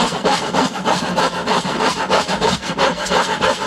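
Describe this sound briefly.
A few light knocks.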